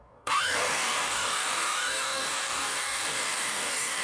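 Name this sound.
circular saw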